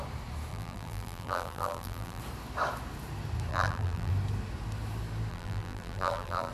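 A dog barking in short single and double barks, about seven in all, over a steady low rumble.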